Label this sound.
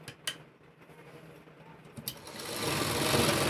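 sewing machine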